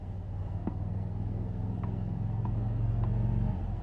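A low motor hum, like a road vehicle's engine, building up and cutting off shortly before the end, with four faint ticks of a tennis ball being bounced on a hard court.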